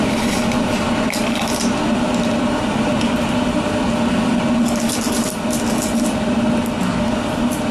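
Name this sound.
dishes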